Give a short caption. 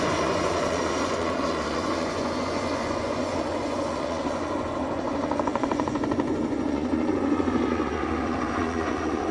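Bell 206B-3 JetRanger III helicopter flying low past: its Allison 250 turboshaft whine and main-rotor noise run steadily.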